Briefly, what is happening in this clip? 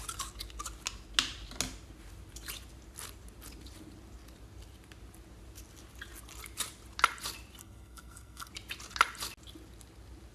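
Hands handling plastic tubs of store-bought slime, opening one, and working sticky slime: scattered clicks, crackles and sticky pops.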